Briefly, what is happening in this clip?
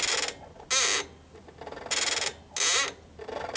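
Rear swingarm and suspension of a Suzuki AX100 motorcycle squeaking and creaking like an old bed.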